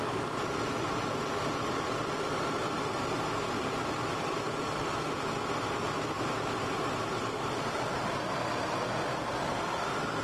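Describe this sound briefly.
Toyota Land Cruiser engine idling, heard from under the open hood, a steady running noise with a faint high whine through much of it. The A/C is on but the compressor is not engaging, because the system holds almost no refrigerant.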